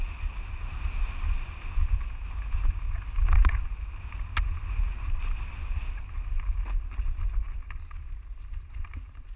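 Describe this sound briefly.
Mountain bike riding fast down a dirt and stone singletrack: a steady low rumble of wind on the microphone and tyres over rough ground, with scattered knocks and rattles from the bike over bumps.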